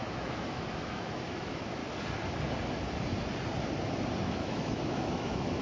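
Surf breaking on a sandy beach: a steady wash of waves, with wind rumbling on the microphone.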